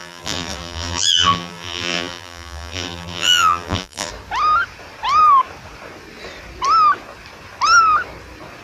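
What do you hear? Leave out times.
Very young kittens mewing.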